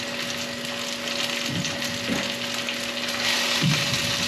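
Caribou roast searing in hot olive oil in a frying pan: a steady sizzle that grows a little louder near the end, the sign that the pan is hot enough for the meat to start cooking right away. A faint steady low hum runs underneath.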